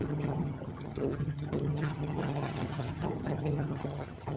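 Sea water splashing and slapping against the hull of a small boat, in uneven swells.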